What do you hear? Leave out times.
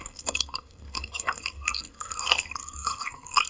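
Close-miked ASMR eating sounds: a person biting, crunching and chewing candy.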